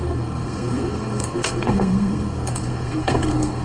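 A handful of sharp computer mouse clicks, spread over a couple of seconds, against near-silent room tone.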